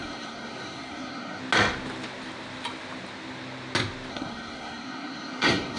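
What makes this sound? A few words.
pick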